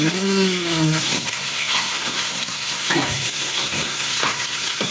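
Pekasam fish, onions and garlic sizzling in hot oil in a wok, with a metal spatula scraping and clicking against the pan as it is stirred slowly.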